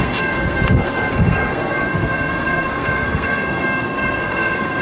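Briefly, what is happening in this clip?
CSX diesel locomotive's multi-chime air horn sounding one long, steady chord as the train approaches.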